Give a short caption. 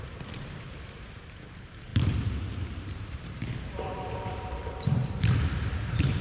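Basketball game on a hardwood court.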